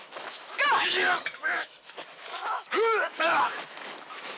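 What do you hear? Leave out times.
Movie fight soundtrack.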